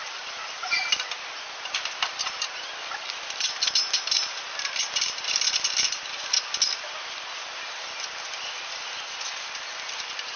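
Metal hardware clinking and rattling as a roller bracket is fitted and fastened onto a steel frame by hand, in quick irregular bunches of sharp clicks that are busiest in the middle.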